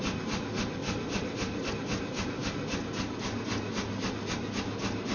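Say-Mak power hammer running, its die striking a hot 4140 steel bar in rapid, even blows about four or five a second, over a steady motor hum.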